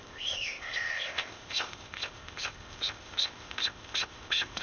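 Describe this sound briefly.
White storks at the nest bill-clattering.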